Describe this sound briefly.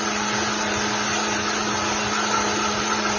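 Vitamix blender motor running steadily, churning a green smoothie that is already blended to a smooth liquid: an even hum under a loud rushing whir that holds the same pitch throughout.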